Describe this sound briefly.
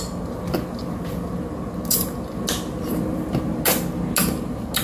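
A frozen red-bean ice candy in its thin plastic bag being handled and bitten: scattered short, crisp crackles, about nine.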